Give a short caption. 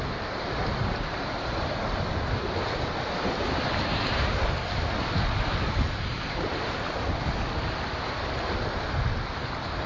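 Whitewater rapids rushing and splashing around a kayak, with wind buffeting the camera microphone in gusts.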